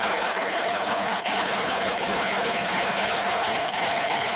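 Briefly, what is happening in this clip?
Metal lathe running while a 20 mm twist drill cuts into the spinning plate: a steady machine hum with a constant tone.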